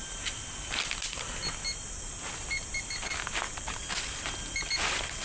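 Metal detector pinpointer giving short high beeps in quick groups of three or four, several times, as it is passed over soil holding a metal target. Sharp clicks near the start and rustling of dry leaves and earth being handled.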